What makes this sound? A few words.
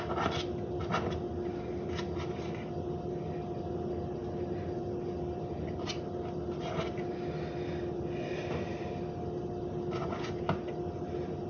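fork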